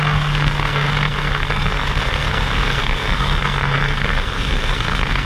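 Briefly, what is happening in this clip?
Motorcycle engine running steadily at road speed, heard from on board with heavy wind rush over the microphone.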